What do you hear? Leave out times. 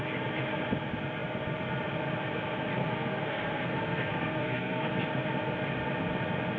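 Chinese diesel air heater running, its blower motor whirring steadily, with several steady hum tones over a rough rumbling noise.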